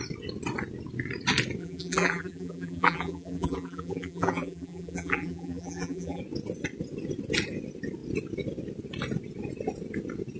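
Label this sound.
footsteps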